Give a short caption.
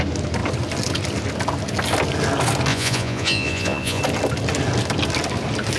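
Wet gill net being hauled up over the gunwale of a small wooden boat, water trickling and dripping off the mesh back into the river, with scattered clicks and knocks of the net against the hull.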